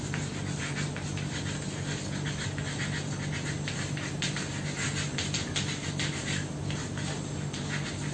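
Chalk scratching and tapping on a blackboard as words are written, in many short, irregular strokes, over a steady low hum.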